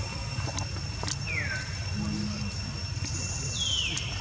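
Two short, high chirping calls, each falling in pitch, over a steady insect drone and low rumble, with a few faint clicks.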